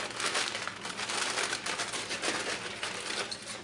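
Heavy-duty aluminum foil crinkling and crackling as a long length is pulled off the roll in its box.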